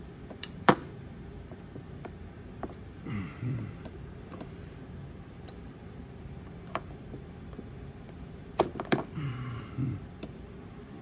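Small metallic clicks and taps from handling a Ford Model A generator's brush wires and terminals by hand. There is one sharp click about a second in, scattered lighter ticks, and a quick run of clicks near the end. Two short low noises come about three and a half seconds in and again near the end.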